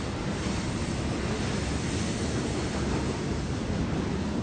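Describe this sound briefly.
Loaded covered-hopper grain train rolling past, a steady clatter of steel wheels on rail.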